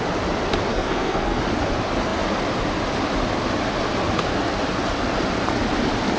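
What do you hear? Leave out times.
A stream rushing steadily, a continuous even wash of water noise.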